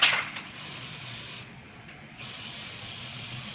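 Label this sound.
spray can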